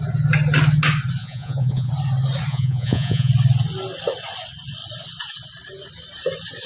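Gas stove burner on high flame under an empty pot: a low steady rumble that stops about three and a half seconds in, leaving only a faint hiss, with a couple of light clicks about half a second in.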